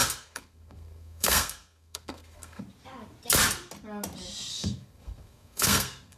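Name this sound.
nail gun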